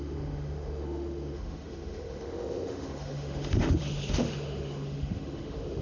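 A mountain bike's wheels thud twice, about half a second apart, as it drops off a wooden board: front wheel first, then rear. A steady low mechanical hum runs under it.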